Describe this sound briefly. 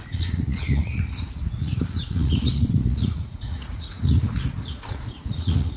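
Wind buffeting a phone microphone in uneven gusts of low rumble, with small birds chirping here and there.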